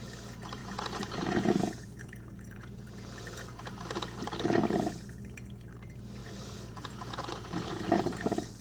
Sound effects > Objects / House appliances
Percolator (full run)
The full run of a percolator making 2 cups of coffee.
appliances, coffee, percolator, brewing, espresso